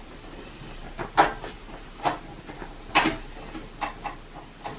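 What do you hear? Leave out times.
A Phillips screwdriver backing a case screw out of the side of a hi-fi unit, with irregular small clicks and knocks as the tool and the loose screw are handled on the bench.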